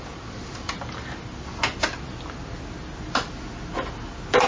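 Sharp clicks of a tube tester's selector knobs and lever switches being set, about five spread over the few seconds, with the loudest pair close together near the end.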